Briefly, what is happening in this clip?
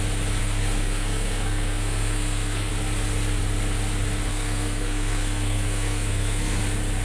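Steady drone of a Hewescraft Sea Runner aluminum boat's motor running at an even speed, with water rushing past the hull.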